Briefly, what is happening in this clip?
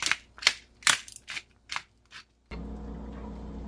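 Hand pepper grinder twisted over the pot.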